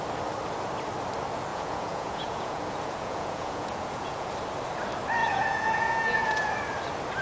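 A horse whinnying, a quavering call lasting about two seconds near the end, after a shorter, even-pitched animal call about halfway through; otherwise faint outdoor background.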